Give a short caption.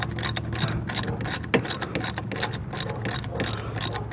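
Socket ratchet wrench clicking in quick runs as a bolt is turned in the engine bay, over a low background hum.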